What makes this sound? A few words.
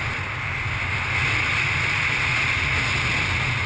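wind noise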